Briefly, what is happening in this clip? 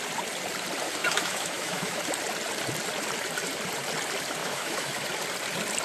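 Shallow stream running over rocks: a steady rush of water.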